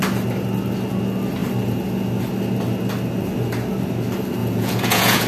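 Pot of noodle-soup broth at a rolling boil, bubbling steadily over a low steady hum. Near the end, louder crinkling of the plastic instant-noodle packet being handled.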